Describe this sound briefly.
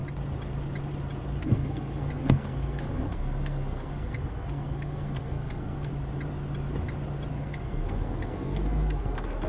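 Steady low drone of a car's engine and road noise heard from inside the cabin through a dashcam, with faint scattered clicks.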